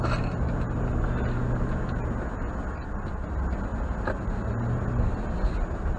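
Inside a moving vehicle's cabin: steady engine and tyre-on-road rumble while driving. A low engine hum is present at first, fades after a couple of seconds, and comes back briefly near the end.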